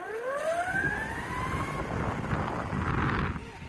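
Lorentz Major electric skateboard's motors accelerating hard from a standstill under full throttle: a whine that climbs steeply in pitch for about two seconds and then levels off. Underneath it runs the rough rolling noise of its pneumatic all-terrain tyres on asphalt.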